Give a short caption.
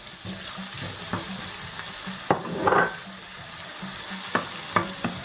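Finely chopped onion sizzling in hot butter and olive oil in a stainless steel pan. A wooden spoon and the bowl give short sharp knocks and scrapes against the pan as the onion is tipped in and stirred.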